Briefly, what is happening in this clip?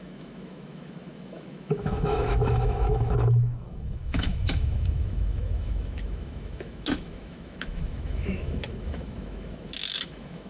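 Hand ratchet turning a T30 Torx bit to loosen screws on a transmission case, with scattered small clicks and knocks of the tool against metal.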